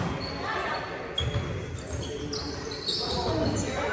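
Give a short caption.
Indoor volleyball game in an echoing gymnasium: repeated sharp smacks of the ball being hit and bouncing on the hardwood floor, with short high squeaks and players' indistinct shouts and chatter.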